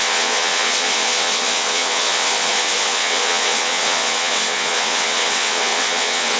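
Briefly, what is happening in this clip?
Steady hiss of water jetting from a pistol-grip hose spray nozzle onto the mesh of a screen-printing screen, washing the unexposed emulsion out of the stencil after exposure.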